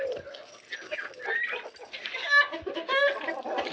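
Chickens clucking and giving short high-pitched calls inside a wire-mesh cage, with a few light metallic clicks from the cage door's latch being opened.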